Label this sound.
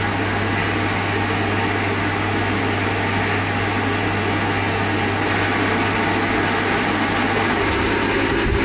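fan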